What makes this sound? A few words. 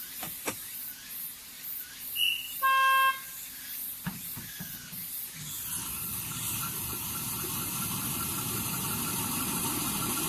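miniature train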